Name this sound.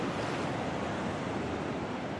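ocean waves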